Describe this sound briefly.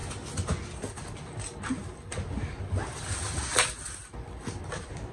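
Packing peanuts rustling and clicking as a hand rummages through them in a cardboard box. The noise is irregular.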